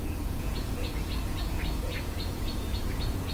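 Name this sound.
bird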